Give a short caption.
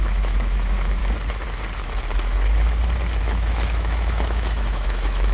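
Steady rain falling and pattering on a plastic tarp overhead, with a low rumble underneath.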